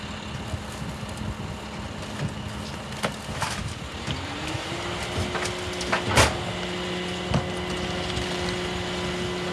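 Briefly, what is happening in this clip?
Loadmaster rear-loader garbage truck running at idle.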